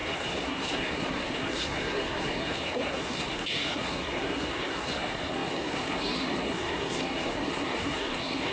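Kitchen scissors snipping fresh coriander into a pan: a few short, sharp snips about a second apart in the first four seconds, the loudest about three and a half seconds in, over a low steady background.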